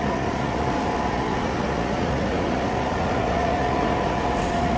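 Steady machinery hum with a faint, even high whine.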